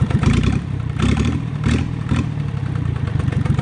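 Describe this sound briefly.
Lister LPW3 three-cylinder marine diesel running steadily on a test stand, with a rapid, even beat of firing pulses.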